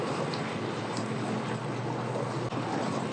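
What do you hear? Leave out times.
Sea-Doo Fish Pro personal watercraft running at idle speed as it moves off from a dock, its engine steady and water churning at the stern.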